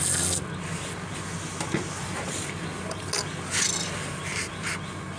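Water jetting from a hand pump sprayer onto wet potting soil, hissing and cutting off about half a second in. A few light taps and scrapes follow, the sharpest about two seconds and three and a half seconds in.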